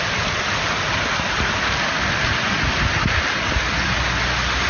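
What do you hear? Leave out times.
Steady rain falling during a thunderstorm.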